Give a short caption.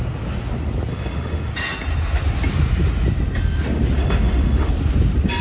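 Freight cars rolling slowly along the track, wheels rumbling on the rails, with high-pitched wheel squeal breaking out several times.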